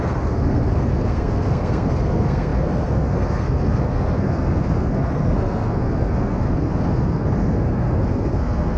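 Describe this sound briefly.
Loud, steady wind rush on the microphone over the Honda Supra GTR 150's single-cylinder engine running at high speed in sixth gear, the bike slowing from about 118 to about 92 km/h.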